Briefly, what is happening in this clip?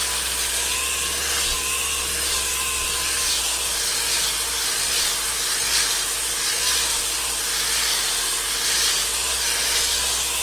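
Power sander running steadily as it sands body filler on a car panel.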